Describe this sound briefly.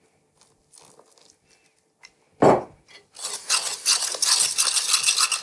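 Fork scraping and stirring crumbly pie dough against the side of a glazed ceramic mixing bowl.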